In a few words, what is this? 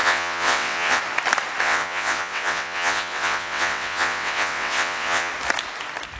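applause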